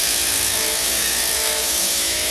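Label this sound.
hair clippers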